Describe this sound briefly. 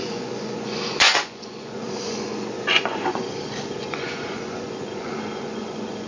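Handling noise from a computer motherboard being moved about on a wooden desk: a few light clicks and taps.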